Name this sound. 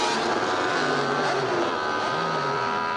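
motorcycle engine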